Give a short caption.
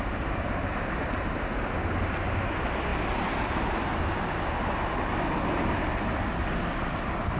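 Steady low rumble of a passing 143-metre container ship under an even outdoor rush, with no single event standing out.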